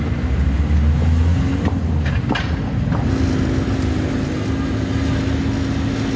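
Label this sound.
vehicle engine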